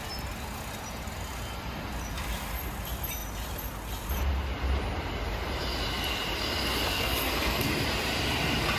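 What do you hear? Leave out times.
An electric passenger train running past on the line.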